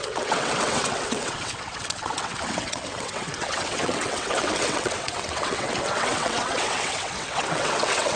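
Shallow muddy pond water sloshing and splashing steadily, stirred by people wading through it.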